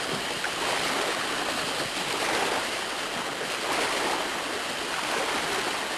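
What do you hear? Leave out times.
Steady camcorder tape hiss.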